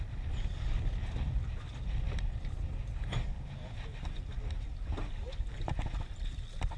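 Wind buffeting the microphone with a steady low rumble, over scattered knocks and clicks as a wet crab pot rope is hauled in hand over hand and dropped onto the deck of a small boat.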